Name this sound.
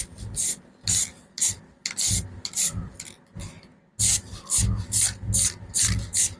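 spray paint can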